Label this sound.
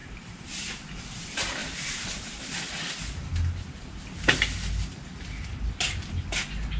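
animal call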